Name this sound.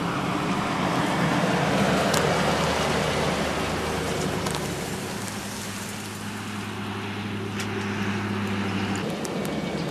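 pickup truck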